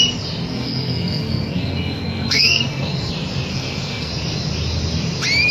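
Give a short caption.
Domestic canary singing.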